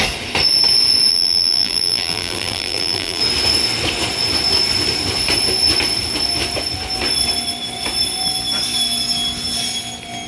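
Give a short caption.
Fujikyu 6000-series electric train, a converted 205-series commuter EMU, approaching and running past, with wheels clacking over rail joints and a high, steady wheel and brake squeal as it slows into the station.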